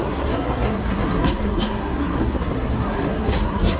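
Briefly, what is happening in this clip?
Light rail tram running past with a steady low rumble and hum.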